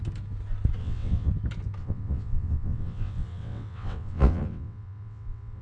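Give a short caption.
Irregular clicks and knocks of a wooden door being handled, over a steady low hum.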